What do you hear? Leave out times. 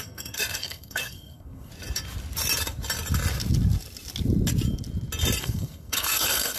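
Broken rubble and grit clinking and scraping as they are pushed by hand into the gap around a PVC pipe set in a concrete floor, packed in to hold the pipe firm. The clinks come irregularly, some louder than others.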